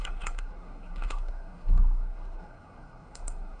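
Typing on a computer keyboard: a short run of key clicks, with a pause and a few more clicks near the end. A single deep thump comes about halfway through.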